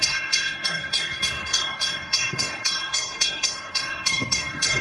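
Railroad level-crossing warning bell ringing steadily, about three strikes a second, signalling that a train is approaching.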